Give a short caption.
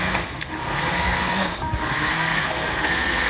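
Electric propeller motors of a radio-controlled G.I. Joe Killer Whale hovercraft toy whirring with a steady whine.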